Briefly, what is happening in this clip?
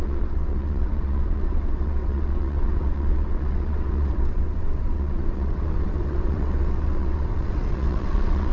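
Steady low rumble of a car's engine and tyre road noise heard inside the cabin while driving.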